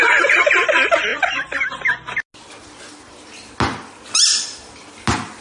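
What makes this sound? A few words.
squeaky toy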